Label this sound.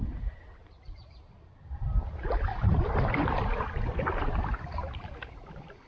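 stream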